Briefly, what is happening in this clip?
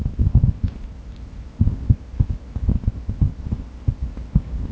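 Soft, irregular low thumps and bumps as a kitten bites and wrestles a plush toy mouse on artificial turf, bunched in two flurries.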